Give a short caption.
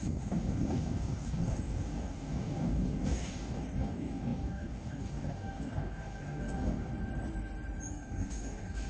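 Sydney Trains electric double-deck suburban trains moving along a station platform: a steady rumble of wheels on rail with repeated clicks and brief high-pitched wheel squeals.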